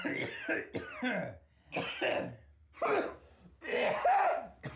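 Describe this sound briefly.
A person coughing and clearing their throat repeatedly, in about eight separate bursts.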